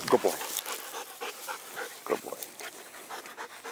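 Dog panting after retrieving a shot bird, with short bits of voice over it about half a second in and again past the two-second mark.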